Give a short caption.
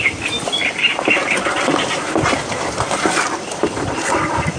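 Animal calls.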